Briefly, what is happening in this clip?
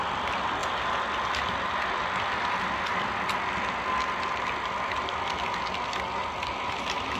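H0-scale model train running on the track: a steady thin electric-motor whine with a scatter of small, irregular clicks and rattles from the wheels on the rails.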